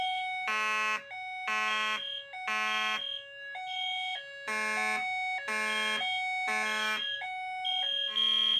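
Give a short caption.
Several fire alarm notification appliances sounding together in overlapping pulsed patterns: a Simplex mechanical horn on code 3 (temporal) and an EST Genesis horn, among others, with the system in alarm from a key-switch test activation.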